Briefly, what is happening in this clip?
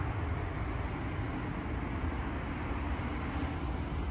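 Steady low rumble of a Hayabusa Shinkansen bullet train running, heard from inside the car.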